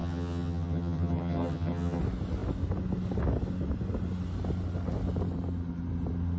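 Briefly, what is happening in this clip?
Kubota DC-70 Plus combine harvester's diesel engine running steadily under load while it cuts rice, a constant low hum with the clatter of the cutting and threshing gear.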